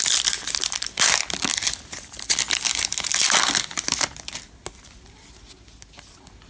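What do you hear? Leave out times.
Foil wrapper of a Panini Prizm trading-card pack crinkling and crackling in the hands as it is handled along with the cards, in three bouts.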